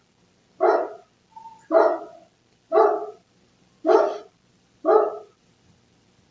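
A dog barking at an even pace, about one bark a second, six barks in a row.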